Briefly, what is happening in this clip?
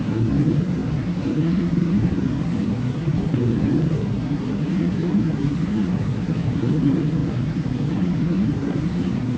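Steady low rumble of an SUV driving along a dirt forest track, engine and tyres running at an even, slow pace.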